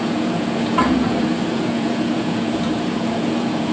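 Potato fries deep-frying in hot oil in an iron karahi: a steady sizzle and bubbling, over a steady low hum, with one small knock about a second in.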